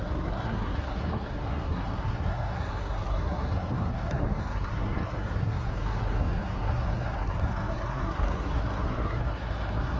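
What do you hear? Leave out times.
Small vintage tractor engine running steadily under load as it pulls a mounted plough through stubble.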